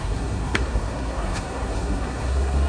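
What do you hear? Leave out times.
Low, uneven rumble of wind on the microphone, with a few faint clicks and a rattle as the hinged engine side cover of a mini excavator is unlatched and swung open.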